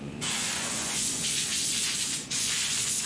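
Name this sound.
orbital sander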